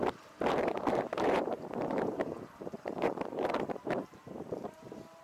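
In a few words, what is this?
wind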